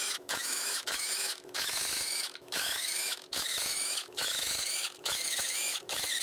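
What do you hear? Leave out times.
A cordless power tool with a socket running in over a dozen short bursts as the oil pan bolts come out.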